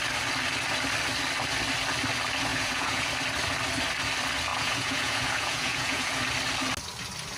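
Hot oil sizzling and frying steadily, with faint crackles, dropping away abruptly near the end.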